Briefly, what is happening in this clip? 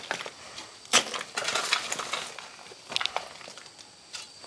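Irregular scraping strokes and the clatter of loose stones and grit being swept or scraped across a floor, with many sharp clinks and knocks between the strokes.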